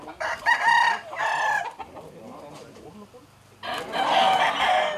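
A rooster crows about half a second in, one long call in two parts. About four seconds in comes a loud burst of noise as two fighting cocks fly at each other.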